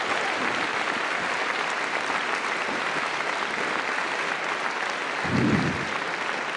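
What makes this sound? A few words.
applause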